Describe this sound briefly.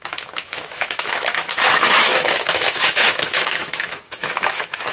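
Gift-wrapping paper rustling and crinkling as a wrapped package is opened by hand, in irregular bursts with brief pauses between them.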